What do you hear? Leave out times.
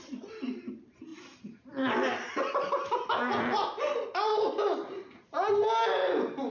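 Teenage boys laughing hard, with voices muffled and mumbling through mouths stuffed with marshmallows.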